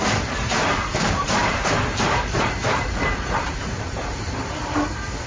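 Steam locomotive chuffing, its exhaust beats coming about three a second over a steady hiss and fading away.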